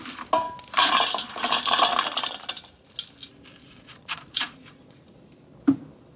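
Halloween candy poured out of a pumpkin pail onto a metal platter: a dense clatter of wrapped sweets and lollipops for about two seconds, then a few single pieces clinking down, with one last sharp click near the end.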